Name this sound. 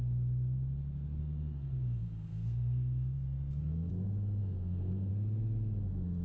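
car engine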